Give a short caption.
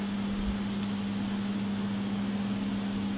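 Steady hum of a restaurant kitchen's ventilation fan.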